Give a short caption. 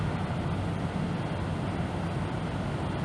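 Steady deep brown noise: an even, bass-heavy rumble with no rise and fall and no separate events.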